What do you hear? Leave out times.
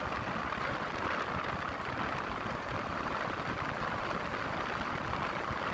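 Steady wind rush over a 150cc Yamaha motorcycle's engine running at cruising speed, about 90 km/h with the revs held near 6,000 rpm.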